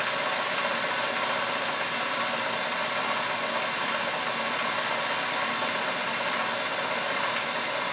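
Wood lathe running at a steady speed: an even motor hum and whir with a thin high whine on top.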